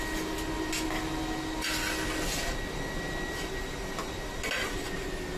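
Cooked rice being mashed by hand in an aluminium pressure cooker pot: faint soft squishing with three sharp little clicks against the pot, spread out over a few seconds.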